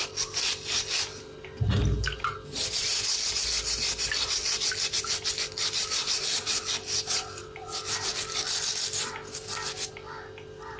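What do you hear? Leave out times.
A brush scrubbing a metal gas-stove burner part by hand, in bursts of fast back-and-forth strokes with short pauses between them.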